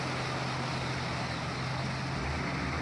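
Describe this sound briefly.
4x4 truck engine running steadily with a low hum while the truck works through a muddy water hole, swelling a couple of times.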